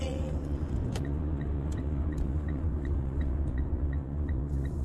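Steady engine and road rumble inside a moving car's cabin. About a second in there is a click, and then the turn signal ticks evenly, about three ticks a second.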